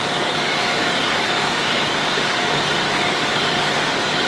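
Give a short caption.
HB-E300 hybrid diesel railcar standing at the platform with its engine running: a steady hum with a thin whine over a hiss.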